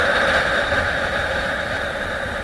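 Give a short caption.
Steady rushing noise of skiing downhill on groomed snow, the skis running over the snow and air rushing past the camera.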